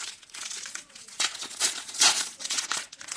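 Foil sachet of Panini Adrenalyn XL football trading cards crinkling and crackling as it is torn open by hand, loudest about halfway through.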